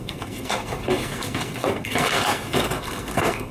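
Foam takeout clamshell box and plastic drink cup being handled on a table: scattered knocks, taps and rustles, busiest around the middle.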